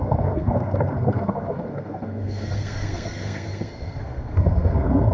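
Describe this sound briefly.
Scuba diver breathing through a regulator underwater: a short hiss on each inhale.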